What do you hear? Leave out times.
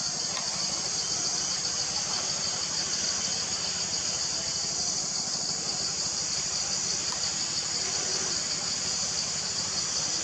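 Steady high-pitched chorus of forest insects, unbroken throughout, over a low steady hum, with a few sharp isolated clicks.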